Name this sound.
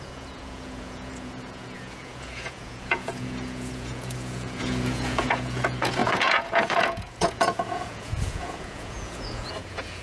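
wood and pincers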